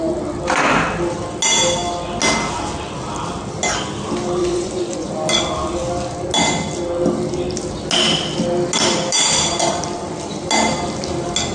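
A metal spoon and fork scraping and clinking against a ceramic plate as a herb-and-chili salad is tossed: about a dozen sharp clinks at uneven intervals, some ringing briefly.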